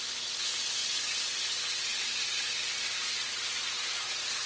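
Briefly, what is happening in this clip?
Food sizzling steadily in a frying pan over the steady hum of a running range-hood fan.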